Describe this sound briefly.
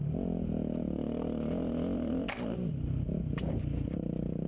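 Motocross dirt bike engine under way, its pitch climbing and dropping repeatedly as the rider works the throttle and shifts gears, heard close from a camera mounted on the bike. One sharp knock late on.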